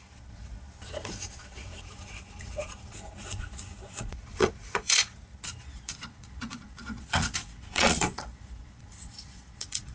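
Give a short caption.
Hand-tool work on a plastic tabletop water dispenser: a screwdriver scraping at rusty screws, and plastic and metal parts clicking, rubbing and knocking as they are handled. A few louder knocks stand out.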